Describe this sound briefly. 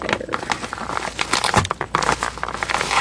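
Package wrapping crinkling and rustling as it is handled in the hands, in irregular crackles.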